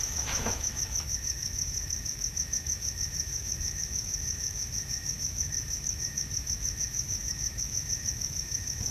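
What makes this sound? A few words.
cricket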